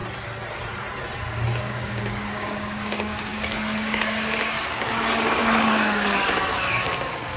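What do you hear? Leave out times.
HO-gauge model train running on sectional track: a motor hum under the rumble of the wheels, growing louder.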